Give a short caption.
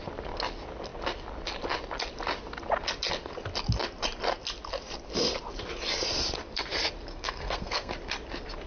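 Close-miked eating: biting into and chewing crispy pata (deep-fried pork knuckle), with crunching of the crackling skin and wet chewing clicks.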